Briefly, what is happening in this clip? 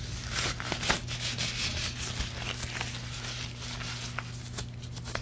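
A curved metal scraping tool and gloved hands rubbing over oiled skin on the soles of the feet.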